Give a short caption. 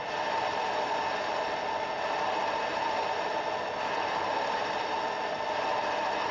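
Micro lathe starting up with a click and running with a steady motor whine.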